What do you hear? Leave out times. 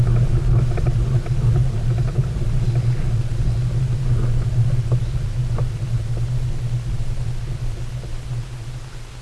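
Steady low rumble of a boat trailer being towed over pavement, with a few light knocks and rattles from the trailer and boat.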